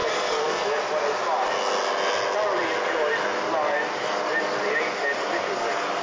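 A Mitchell A-10 flying-wing ultralight's engine running steadily in flight overhead, with people's voices talking over it.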